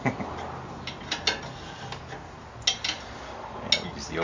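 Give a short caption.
Hand ratchet and wrench working a nut on a truck's front suspension: irregular metallic clicks and clinks throughout, with a few sharper clanks of steel tools against the suspension parts.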